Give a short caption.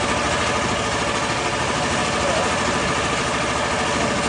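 Wooden river tour boat's motor running steadily under way, an even, rapid engine pulse with a fixed hum.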